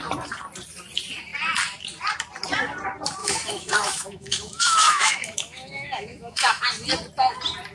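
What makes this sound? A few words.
leaf litter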